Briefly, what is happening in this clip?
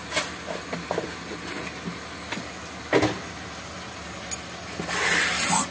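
Chicken frying in an aluminium pot.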